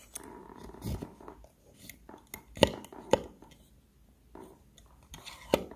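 Steel vernier caliper being handled as its depth rod is pushed into a pellet hole in a wooden block and the slide is moved: faint scraping, then a few sharp metallic clicks in the middle and one more near the end.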